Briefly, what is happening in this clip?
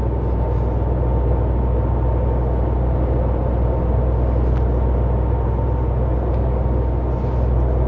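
In-cab noise of a MAN TGX 500 hp straight-six diesel semi-truck cruising on the motorway: a steady low engine drone mixed with road noise.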